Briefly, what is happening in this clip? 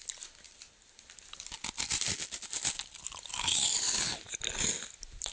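Close-miked crunchy biting and chewing of crisp baked snacks.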